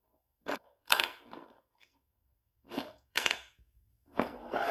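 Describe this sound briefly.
Small balls on a toy snooker table knocked about by a cat's paw: irregular sharp clacks and short rattles as the balls hit each other and the table edges.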